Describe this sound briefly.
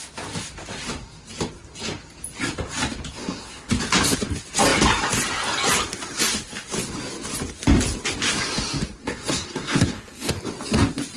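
Balls of bread dough being handled, turned and set down on a wooden board, making irregular soft knocks, pats and rustles.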